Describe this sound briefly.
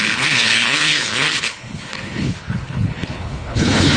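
Suzuki RM250 single-cylinder two-stroke motocross engine, fitted without its FMF exhaust, revving hard as the bike is ridden on dirt. The pitch sweeps up and down again and again with the throttle and gear changes.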